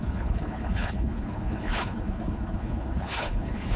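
Steady low road and engine rumble inside a moving car on a highway, with a few brief hissing swishes, the last as an oncoming car passes close by near the end.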